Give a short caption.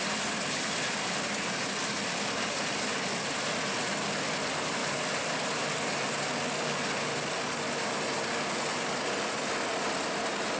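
Bizon Rekord Z058 combine harvester running steadily while harvesting oats: its diesel engine and threshing machinery make a continuous mechanical hum. It grows slightly louder as the machine approaches.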